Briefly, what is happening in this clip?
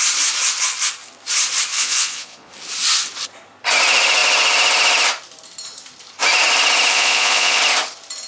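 Tokyo Marui M16 Vietnam electric airsoft gun firing a series of full-auto bursts. The shorter bursts come first.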